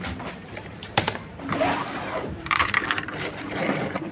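A chest freezer being opened and rummaged in: a sharp knock about a second in, then bursts of rustling and scraping from the lid and from the frozen packs being handled.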